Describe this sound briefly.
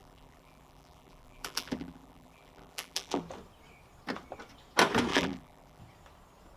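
Irregular clicks, taps and knocks of a hand tool working on the mounting nuts of a BMW E46 M3 taillight from inside the trunk, as the new light is tightened into place. The clicks come in short, scattered clusters.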